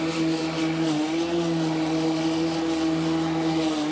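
Pellenc Rasion 2 battery-powered lawn mower running with a steady hum while mowing. Its pitch dips briefly about a second in and again near the end.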